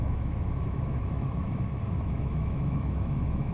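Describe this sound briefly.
Williams FJ44 turbofans of a Cessna Citation I heard from inside the cockpit while taxiing.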